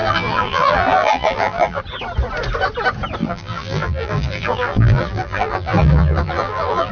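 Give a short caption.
A flock of chickens, hens and roosters, clucking and calling continuously. A few low thumps come through.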